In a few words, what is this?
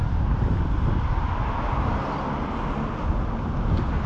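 wind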